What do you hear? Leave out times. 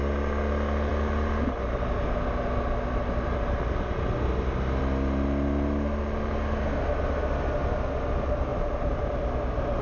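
BMW GS adventure motorcycle's engine under way, its pitch climbing as it pulls and dropping back at gear changes.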